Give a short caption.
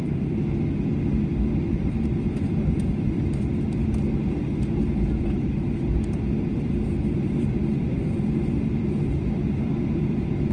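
Airliner taxiing on the ground, heard from inside the cabin: a steady low rumble and engine hum with a few constant tones, unchanging throughout.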